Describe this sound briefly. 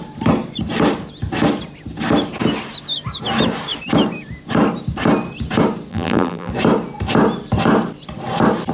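Knife chopping on a wooden cutting board.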